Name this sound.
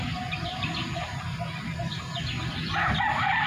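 rooster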